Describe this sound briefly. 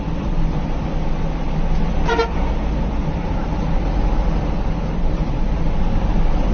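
Mitsubishi-engined bus running on the road, a steady engine and road rumble heard from inside the cabin.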